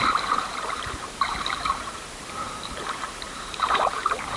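Water sloshing and splashing at the surface close to the camera, in irregular bursts with a quieter stretch in the middle.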